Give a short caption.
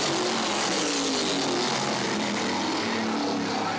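A field of modified race cars running at speed around an oval, their engines overlapping.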